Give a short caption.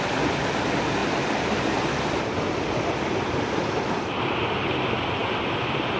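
Small waterfall splashing over rocks into a shallow pool, a steady rush of water.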